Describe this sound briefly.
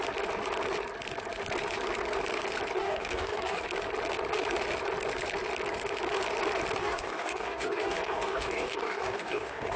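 Dog sled running over snow: a steady scraping and chattering from the runners and frame, with a constant hum underneath.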